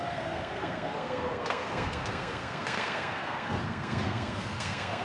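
Ice hockey game heard from the stands: a steady rink din with about three sharp knocks of sticks and puck on the ice and boards.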